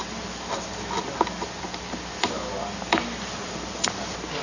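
Sharp clicks and taps of small screws and fingertips on the plastic screen bezel of a Panasonic Toughbook CF-30: a few faint ticks, then three clear clicks in the second half, the loudest just past three seconds in, over a faint steady hum.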